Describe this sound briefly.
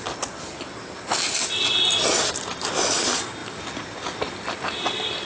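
Stir-fried chow mein noodles being slurped and chewed close to the microphone, with a metal fork clinking and scraping on a ceramic plate.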